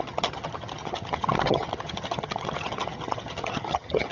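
Footsteps walking through undergrowth: an uneven run of rustles and short clicks, louder about one and a half seconds in, with one sharp click near the end.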